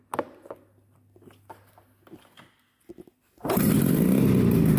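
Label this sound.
snowmobile engine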